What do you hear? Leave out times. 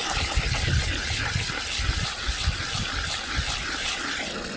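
Water from a garden-hose spray nozzle pouring into a plastic bucket of wheat grain, a steady splashing hiss as the grain is covered with clean water to soak.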